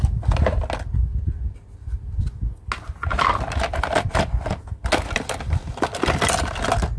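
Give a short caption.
Plastic toy doctor-kit pieces clattering and rattling as they are lifted out of a hard plastic carry case, in irregular bursts of clicks, knocks and scrapes.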